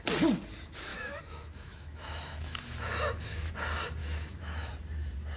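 A man breathing hard in quick, rasping breaths, about two a second. The loudest moment is a short voiced gasp just after the start. A low steady hum runs underneath.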